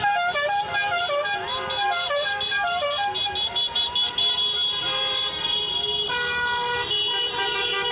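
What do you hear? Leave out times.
Many car horns honking at once in a slow celebratory car procession, overlapping at different pitches.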